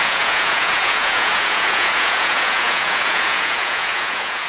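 Steady hiss-like rushing noise that fades gradually away.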